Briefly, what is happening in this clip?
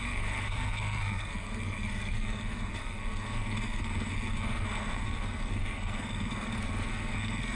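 Motorcycle engine running steadily while riding a gravel track, with loose stones crunching and clattering under the tyres and a few sharp clicks.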